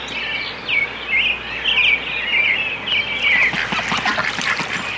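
Mallard ducklings peeping in a rapid run of short high calls, with a few louder, harsher calls about three and a half to four and a half seconds in.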